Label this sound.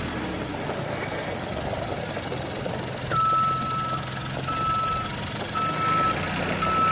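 backhoe loader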